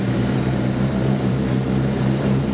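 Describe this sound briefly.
Twin de Havilland Gipsy Major engines of a DH84 Dragon biplane running steadily in flight, heard from inside the cabin as a loud, even drone.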